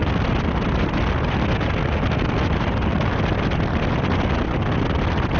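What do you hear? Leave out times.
Steady wind rush buffeting a camera microphone mounted outside a Chevrolet Camaro beside its wheel, mixed with tyre and road roar, at about 70 to 80 mph on a paved oval.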